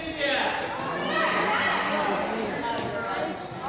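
Basketballs bouncing on a hard gym floor, with several voices calling out over one another in the echoing hall.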